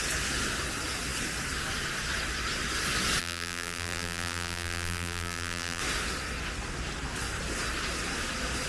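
Steady outdoor noise of wind rumbling on the microphone over the wash of sea waves on a beach.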